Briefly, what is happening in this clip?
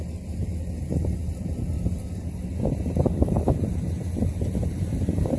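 Approaching engine of a slammed C10 pickup with a 6.0-litre LS V8 swap, heard over wind buffeting the microphone.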